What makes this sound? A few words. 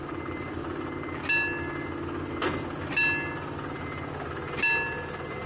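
crossing bell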